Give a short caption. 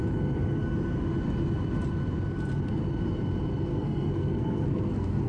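Loud, steady rumble of an airliner's engines and rolling on the ground, heard from inside the cabin.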